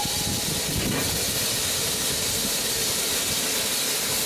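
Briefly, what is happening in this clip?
Class 9F 2-10-0 steam locomotive standing with steam hissing steadily.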